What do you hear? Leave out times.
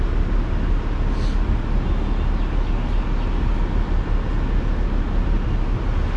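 Diesel engine of a Grove mobile crane running steadily under load during a lift, a constant low rumble with no change in pitch.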